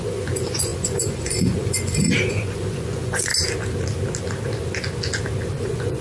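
A cat eating from a shallow dish: quiet chewing with scattered small clicks and a couple of soft thumps, and one sharper click about three seconds in.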